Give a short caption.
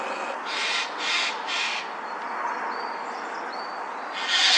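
Crows cawing.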